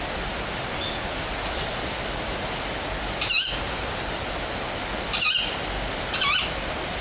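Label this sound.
bird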